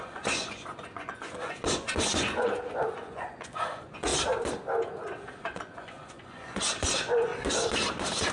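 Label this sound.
punching bag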